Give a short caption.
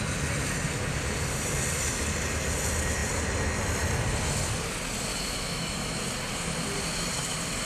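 Jet aircraft noise: a steady high whine over a low rumble.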